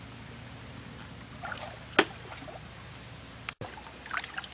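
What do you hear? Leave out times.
Water splashing and dripping as a person wades and gropes about in shallow muddy lake water, with scattered short splashes and sharp knocks.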